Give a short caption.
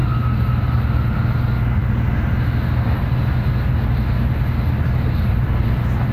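Tokaido Shinkansen train running, heard from inside the passenger cabin: a steady low rumble.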